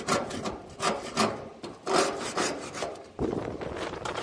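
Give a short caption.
Wire-bristle grill brush scrubbing old carbon buildup off the inside walls of a gas grill's firebox, in repeated rough back-and-forth strokes.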